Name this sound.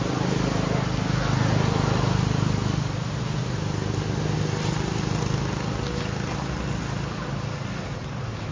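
vehicle engine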